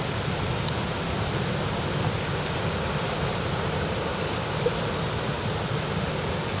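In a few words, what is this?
wind noise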